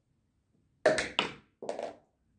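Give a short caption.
Marker pens thrown at tall cylinders on a table, knocking and clattering as they hit and land: four clusters of knocks, some with a quick bounce or two after the first hit.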